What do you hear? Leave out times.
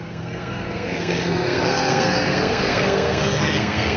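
Race car engines lapping a short oval track.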